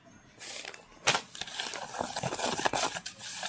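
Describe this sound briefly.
A hand squeezing and kneading wet naphthalene powder soaked in kerosene in a plastic bucket.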